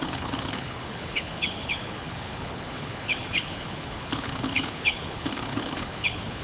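A small bird calling in short, high chirps, often two or three close together, a handful of times over faint outdoor hiss.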